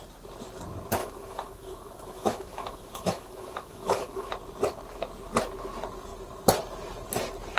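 Schrade F57 neck knife, with a freshly ground convex edge, slicing shavings from a wooden spoon blank: a crisp snick with each cut, irregular, about two a second, the sharpest one near the end.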